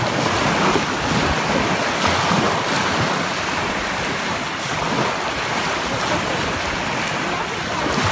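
Small sea waves breaking and washing over the sand at the shoreline, with wind buffeting the microphone.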